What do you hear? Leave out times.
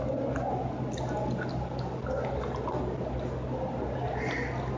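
Close-up mouth sounds of someone chewing: wet smacks and scattered sharp little clicks, over a faint steady hum.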